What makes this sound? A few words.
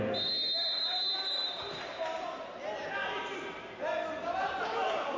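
whistle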